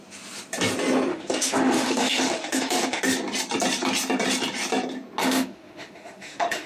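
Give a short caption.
A metal spoon scraping and clinking inside a tin can of tomato paste, stirring the paste with a little water into a sauce.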